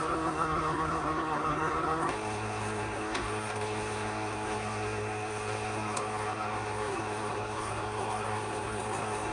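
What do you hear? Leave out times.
Pressure washer spraying a jet of water against a truck's chassis: a steady hiss over a continuous machine drone.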